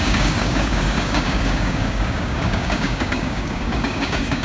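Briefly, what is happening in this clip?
Train rolling past: a steady rumble of wheels on rail, with frequent sharp clicks as the wheels cross rail joints.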